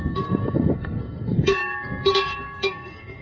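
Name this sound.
cowbell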